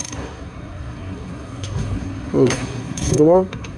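A few sharp metallic clicks and knocks from a tool on a Nissan Sunny engine as someone tries to turn it over by hand; the engine is said to be seized.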